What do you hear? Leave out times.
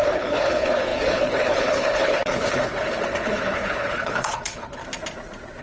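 Homemade Rube Goldberg chain-reaction machine running: a few light clicks.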